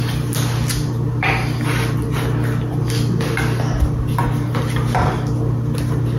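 A few light clicks and a soft thump from handling a Spanish M1916 Mauser's wooden stock and its small metal parts while working a part loose, over a steady low hum.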